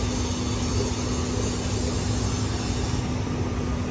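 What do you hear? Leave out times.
A steady machine hum over a continuous rumbling, rushing noise.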